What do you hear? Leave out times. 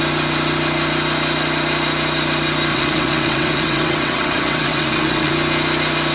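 Engine of a Vallee Green Monster Wide portable band sawmill running steadily under load while its band blade cuts through a 48-inch maple log, with a constant hiss of sawing over the engine's drone.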